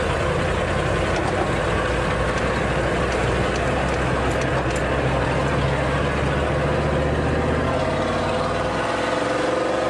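Ford truck's diesel engine running under load while driving, heard from inside the cab. Near the end the engine note drops, then climbs again.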